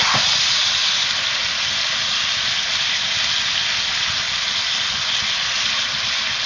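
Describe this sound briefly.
Chicken pieces sizzling as they fry in a metal wok.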